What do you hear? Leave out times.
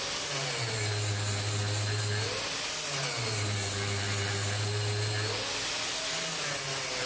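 Electric angle grinder grinding down a weld bead on stainless steel plate.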